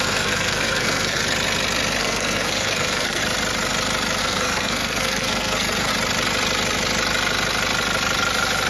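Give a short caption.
Nissan Patrol Y61's 3.0-litre diesel engine idling steadily, with a steady whine over the engine note.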